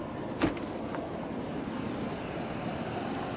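Blue plastic tarp rustling and crackling as it is pulled off, with sharp snaps at the start and about half a second in, over a steady rushing noise.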